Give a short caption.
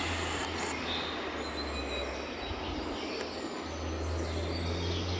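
Forest birds chirping and singing in short scattered phrases over a steady background hiss.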